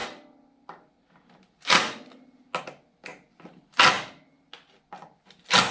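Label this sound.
gasket maker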